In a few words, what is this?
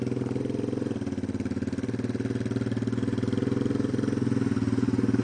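dirt bike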